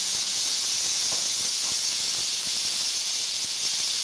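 Aluminium stovetop pressure cooker letting off a loud, steady hiss of steam from its weight valve: one of its whistles, the sign that the cooker is at full pressure.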